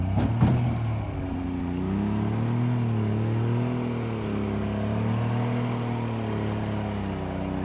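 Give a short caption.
Suzuki LJ 4x4's small engine revving under load as it crawls over rocks.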